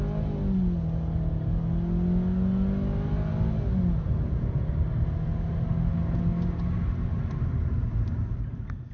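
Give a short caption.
2012 Ford Focus SE's 2.0-litre four-cylinder engine at full throttle, heard from inside the cabin.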